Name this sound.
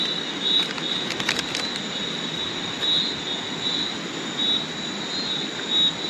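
insects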